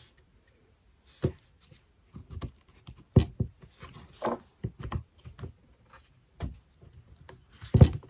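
Hard plastic cordless-drill housing shells being handled and pressed together over the motor and gearbox, giving irregular knocks and clicks. The housing does not yet sit fully closed because of melted plastic around the rear bearing seat.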